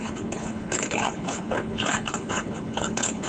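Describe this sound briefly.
Scissors cutting through paper, trimming the excess from around a printed image.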